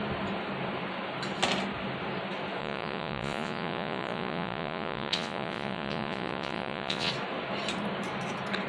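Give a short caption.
A few scattered light clicks of a metal spork touching a steel plate as it cuts into a soft sponge cake, over a steady hiss with a low hum.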